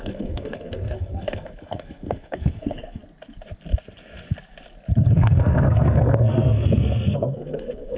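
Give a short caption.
Scuba diver breathing underwater through a regulator.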